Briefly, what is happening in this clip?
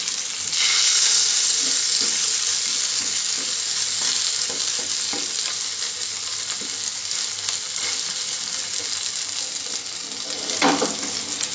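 Spice-stuffed mackerel shallow-frying in hot oil in a nonstick pan: a steady sizzle with small spatters, turned and pressed with a wooden spatula.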